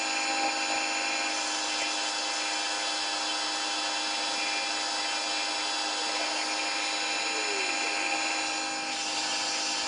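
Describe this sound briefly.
AL960 metal lathe running under power, turning a Morse taper on a 4140 steel shaft. It gives a steady mechanical whine made of several steady tones.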